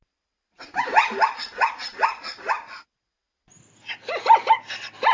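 Zebra calling with a run of quick, bark-like calls, about two or three a second, each rising in pitch. The calls come in two bouts about a second apart.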